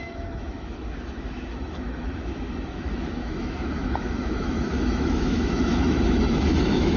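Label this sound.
freight train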